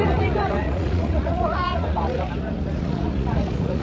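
Go-kart engines running on the circuit, heard as a steady low drone, with faint voices over it.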